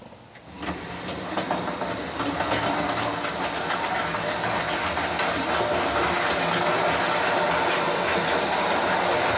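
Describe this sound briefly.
OO gauge model HST train running along elevated track.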